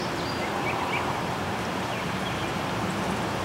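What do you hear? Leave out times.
Steady outdoor water noise, like a creek trickling over rocks, with faint bird chirps now and then.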